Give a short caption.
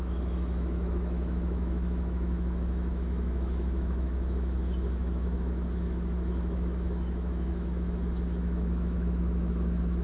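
Steady low hum of room background noise, like a fan or air conditioner, unchanging throughout, with a few faint high chirps.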